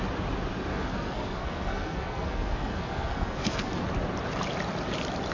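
Steady rush of ocean surf and water around a wader, with a low rumble of wind on the microphone. A few short, sharp clicks from about three seconds in.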